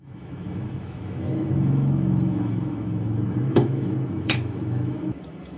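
A steady mechanical hum like a small motor running, rising at first and cutting off abruptly about four and a half seconds in, with two sharp clicks partway through.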